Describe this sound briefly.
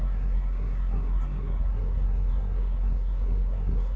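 Truck engine and hydraulic pump running at a steady speed, powering a Fassi F660XP knuckle-boom crane as its boom and jib unfold.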